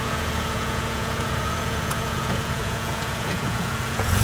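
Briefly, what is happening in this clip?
Jeep Grand Cherokee WJ's 4.0-litre inline-six engine pulling slowly up a steep dirt climb, with the tyres crunching and scrabbling over loose dirt and gravel.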